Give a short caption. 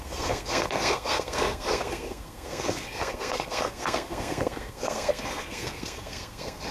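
Hands working a Schwalbe Magic Mary tubeless tyre on a mountain-bike rim: rubber rubbing and scraping against the rim with irregular squeaks and small clicks as the bead is pushed into place.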